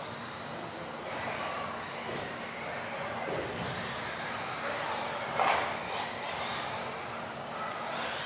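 Electric RC off-road buggies racing on an indoor track, their motors whining up and down as they accelerate and brake, echoing in the hall. A single louder impact about five and a half seconds in.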